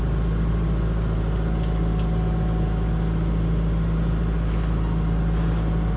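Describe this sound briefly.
Diesel engine of a 120-size excavator running at a steady speed, a constant drone that does not change, with a few faint clicks.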